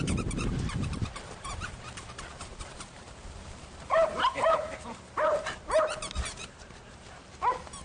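Puppies barking: a quick run of short, high-pitched barks starting about three and a half seconds in, then one more bark near the end.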